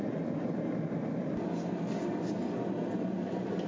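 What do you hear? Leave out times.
Steady rushing noise of a gas forge burner running, with a few faint ticks.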